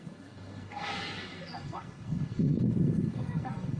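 Dogs in rough play: a short, rough growl about two and a half seconds in, the loudest part, with brief high rising-and-falling whines or squeaks before and after it.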